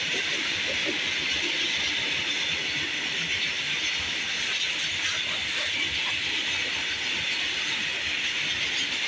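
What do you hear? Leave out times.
Long goods train of covered box wagons rolling past at speed: a steady rush of wheels on rail, unbroken throughout.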